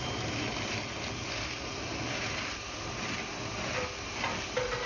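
Drill-driven rotary brush rod spinning and scraping inside a dryer vent duct: a steady rattling noise with scattered clicks, joined about four and a half seconds in by a steady motor whine.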